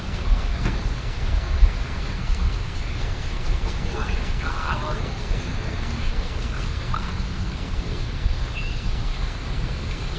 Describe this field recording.
Lake voice, Traffic Sound, Yacht on the lake, Tourists, Very hot days